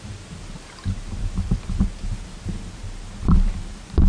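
Underwater handling noises of a speargun: scattered low thuds, then sharp knocks about three and a half seconds in and a louder double knock near the end as the diver takes hold of the shooting line at the muzzle.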